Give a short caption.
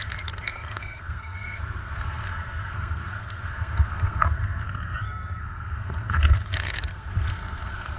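Wind from the airspeed of a paraglider in flight, rushing and buffeting over the camera microphone, with gusts that swell and fade. Short chirping tones come and go behind it.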